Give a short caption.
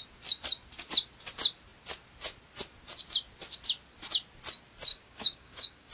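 Saffron finch (canário-da-terra) singing.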